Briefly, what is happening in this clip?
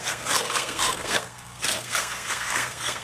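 R/C mega truck's electric motor whining under throttle as the truck launches, with its tyres churning through dirt and splashing through muddy water.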